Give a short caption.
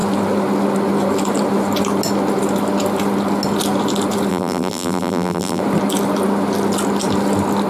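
Close-up eating sounds of two people chewing chow mein noodles, with scattered light clicks of a steel fork against glass plates. A steady low hum runs underneath.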